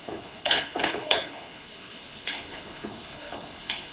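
Metal spatula clinking and scraping against a ceramic plate as it is worked under squares of burfi to lift one out: three sharp clinks in quick succession about a second in, then a few fainter taps.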